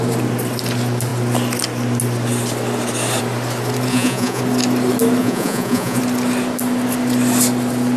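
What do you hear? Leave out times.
Electric hoist on a jib crane running steadily as it lifts a lathe's compound rest: a low, even hum. Light metallic clicks and knocks come through as the compound shifts in the slings.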